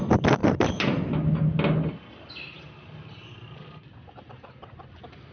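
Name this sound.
metal door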